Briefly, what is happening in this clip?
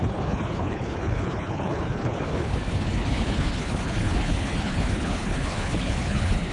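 Heavy storm noise.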